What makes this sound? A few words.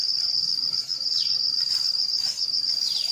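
insect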